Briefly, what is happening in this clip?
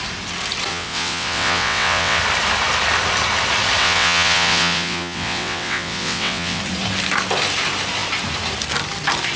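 Cooking noise.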